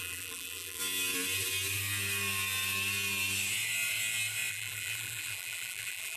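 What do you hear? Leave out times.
Angle grinder with a thin cutoff disc cutting through high-carbon steel plate: a steady motor whine under a harsh grinding hiss.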